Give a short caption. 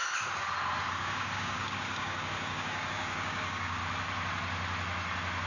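A 2018 Triumph Bonneville Speedmaster's 1200 cc parallel-twin engine is heard.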